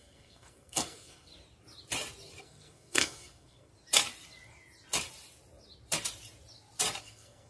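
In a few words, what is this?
hoe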